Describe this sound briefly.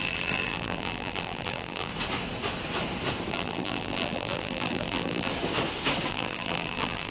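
Steam-hauled excursion train passing close by.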